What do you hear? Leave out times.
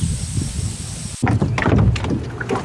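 Birds chirping faintly over a low rumble and a steady high whine.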